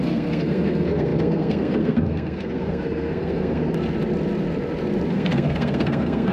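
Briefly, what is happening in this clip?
Takeuchi TL250 compact track loader's diesel engine running steadily under load while its hydraulic brush cutter attachment spins through wet grass and brush, with scattered sharp ticks.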